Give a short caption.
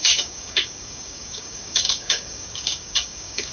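Small screwdriver clicking against screws as they are driven into an SSD's mounting caddy: a dozen or so sharp, irregular little clicks.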